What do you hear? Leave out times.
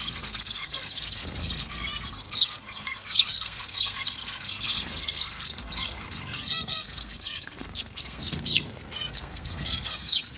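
A flock of zebra finches chirping busily at a feeding tray, many short high calls overlapping without a break.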